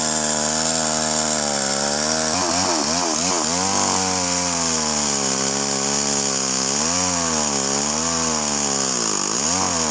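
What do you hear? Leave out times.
Stihl MS 381 two-stroke chainsaw running under load while ripping lengthwise through a large red meranti log.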